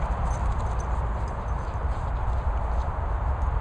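Wind buffeting the microphone outdoors: a steady low rumble and hiss, with a few faint clicks.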